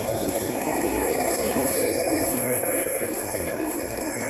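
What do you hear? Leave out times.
Kingtech K-100 model jet turbine running on the ground, a steady rushing noise with a thin high whine that climbs slowly in pitch.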